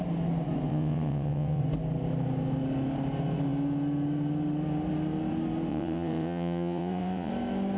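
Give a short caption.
BMW Compact race car's engine running hard at racing revs, heard from inside the caged cabin.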